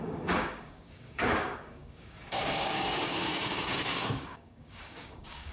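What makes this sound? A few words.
water tap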